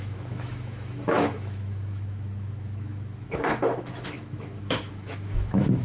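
Sharp knocks and clicks from handling and setting down just-removed desktop RAM modules. There is one loud knock about a second in, then a cluster of lighter clicks and knocks over the last three seconds. A low steady hum sits underneath for the first half.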